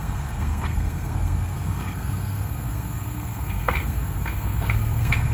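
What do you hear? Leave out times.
Steel pallet fork tine clinking and knocking against the fork frame's crossbar as it is worked into place.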